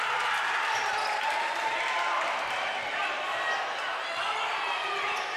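Gymnasium game ambience: a steady crowd murmur with a basketball being dribbled on the hardwood court.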